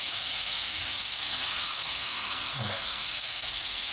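Bathroom sink faucet running in a steady stream, an even hiss of water.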